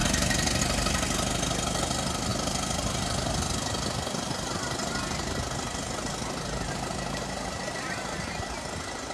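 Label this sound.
car engine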